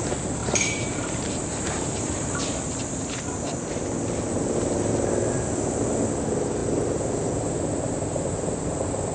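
Insects, likely cicadas, droning steadily in one high band, with a faint click about half a second in.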